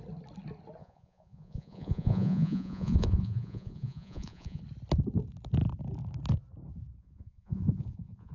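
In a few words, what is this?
water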